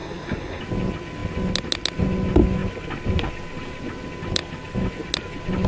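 Computer mouse clicking: a few sharp single clicks and a quick run of three about one and a half seconds in, with one dull thump near the middle and a faint steady hum underneath.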